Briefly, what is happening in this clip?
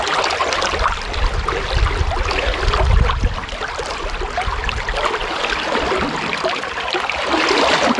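Water of the Dunajec river rushing steadily.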